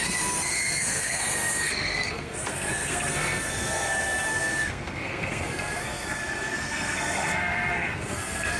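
Several sheep bleating repeatedly with wavering calls, over a steady low background din.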